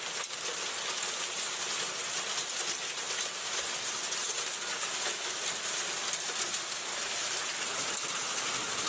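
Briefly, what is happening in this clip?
Hail mixed with heavy rain falling on paving and grass: a dense, steady patter of countless small impacts.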